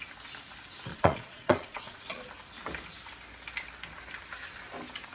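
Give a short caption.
Raw shrimp frying in a cast-iron skillet: a steady sizzle, broken by sharp knocks and scrapes of a spatula against the pan as they are stirred.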